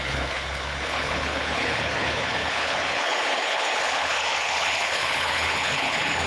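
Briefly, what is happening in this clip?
The etSETOra sightseeing train, a converted KiHa 47 diesel railcar, running its diesel engine with a steady low drone, the engine note stepping up a couple of times as it throttles up to pull away.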